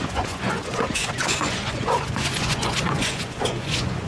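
Retrievers' paws and claws and a bouncing tennis ball tapping irregularly on a concrete training pad, with a few brief dog whines.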